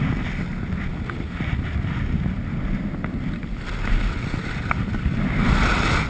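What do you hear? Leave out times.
Skis sliding and scraping over groomed snow, the hiss rising and falling with the turns, over steady wind buffeting an action camera's microphone.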